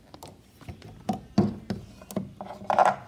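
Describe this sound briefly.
Plastic toy tiger figure tapped and knocked against a wooden shelf and rocks as it is moved about by hand: a scatter of irregular clicks and thuds.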